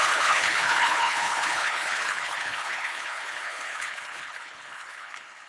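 Audience applause, fading out steadily over several seconds.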